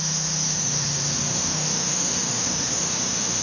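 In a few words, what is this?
bandsaw mill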